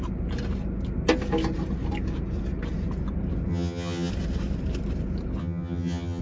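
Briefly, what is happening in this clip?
Close-up chewing and biting of a burrito bowl of lettuce, rice and chicken, with small clicks and scrapes of a fork in a molded-fiber bowl, over a steady low hum.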